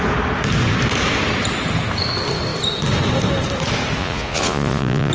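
Basketball bouncing at irregular intervals on a hardwood gym floor, each bounce echoing in the hall, with short high sneaker squeaks.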